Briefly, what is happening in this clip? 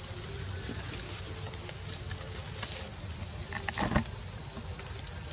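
Steady high-pitched drone of insects in the background.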